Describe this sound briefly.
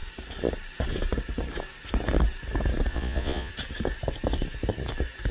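Footsteps crunching in snow at a steady walking pace: a dense run of irregular short crunches and thumps.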